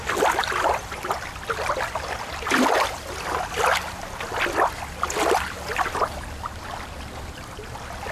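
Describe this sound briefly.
Water lapping and splashing in irregular strokes.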